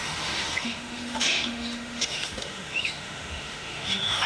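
Outdoor background noise with a few short bird chirps and two brief sharp knocks, one about one and a half seconds in and one near the end.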